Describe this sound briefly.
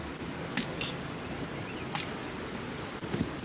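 Irregular sharp knocks of a long wooden pole being jabbed against the ground, about eight strikes, over a steady high drone of insects.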